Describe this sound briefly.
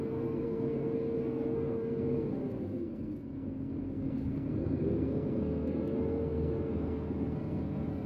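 Steady engine and road noise inside a moving semi-truck's cab at highway speed.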